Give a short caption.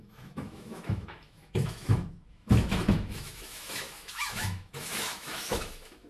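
Irregular knocks, clatter and rustling as a split-system air-conditioner indoor unit is unwrapped from its plastic bag and handled, its plastic casing bumping and scraping.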